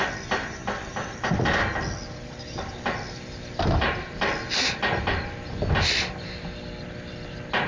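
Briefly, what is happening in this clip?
Wooden knocks, bumps and scrapes of heavy cargo being shifted forward across the plank deck of a wooden longboat.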